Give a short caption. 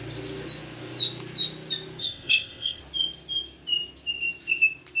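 Murai batu (white-rumped shama) singing.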